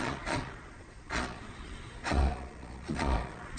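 Bevel-edge chisel scraping the bottom of a groove in timber, in short separate strokes about once a second; the two loudest, about two and three seconds in, land with a dull knock.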